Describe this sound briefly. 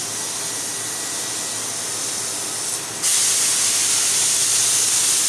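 CNC laser cutting machine cutting steel sheet: a steady machine hum.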